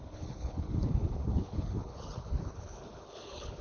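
Wind noise on the phone's microphone: an uneven low rumble with no other clear sound.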